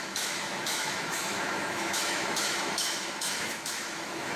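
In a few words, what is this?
factory machinery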